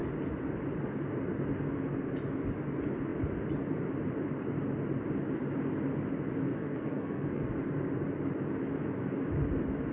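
A steady droning hum, like a motor or fan running, at an even level throughout, with a few faint clicks on top.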